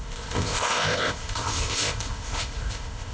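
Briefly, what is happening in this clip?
Workshop handling noise as a gasket is pressed over the studs of a 2CV gearbox's output flange.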